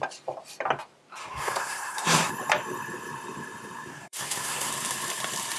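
A stove switched on with a few sharp clicks, then a steady hiss as the non-stick pan heats. About four seconds in, oil under the pan-fried dumplings sizzles and crackles, the sign that the pan is hot enough for the frying batter.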